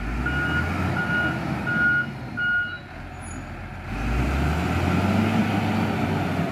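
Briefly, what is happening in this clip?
Motor grader's diesel engine running.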